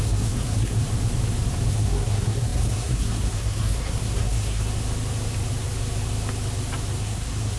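Car engine and road rumble heard from inside the cabin while driving slowly, a steady low drone that gets a little quieter toward the end.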